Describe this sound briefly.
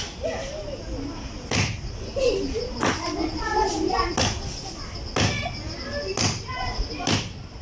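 Machete chopping a mudfish on a concrete floor.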